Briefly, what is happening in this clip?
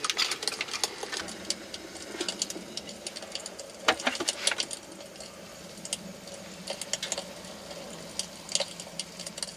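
Meal-preparation sounds: rapid small clicks and clatter of utensils and dishes over a steady hiss.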